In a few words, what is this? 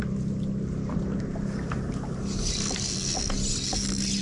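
trolling motor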